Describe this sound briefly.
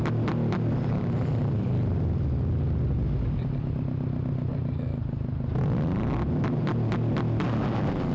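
2011 Subaru WRX STI's turbocharged flat-four running loud against its two-step launch-control rev limiter, stuttering with rapid regular cuts.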